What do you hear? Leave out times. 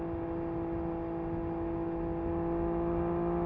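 Triumph Street Triple S three-cylinder engine through an SC Project SC1-R slip-on exhaust with its dB killer fitted, on the move.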